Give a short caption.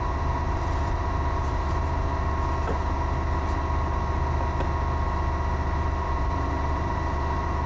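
Bait-mold centrifuge spinning an aluminium soft-plastic mold: a steady motor hum with a fixed whine.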